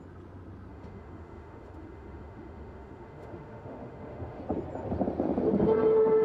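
Vintage tram car approaching and passing close by, its wheels rumbling and clattering on the rails, growing louder from about three and a half seconds in. Near the end a steady high tone sets in.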